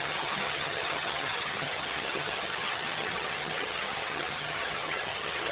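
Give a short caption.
Steady rushing of a flowing river, with a constant high-pitched drone above it.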